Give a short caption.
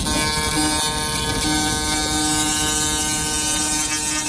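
Handheld fiber laser rust-removal head buzzing steadily as it scans across rusted steel, over a steady high hiss as the rust is burnt off.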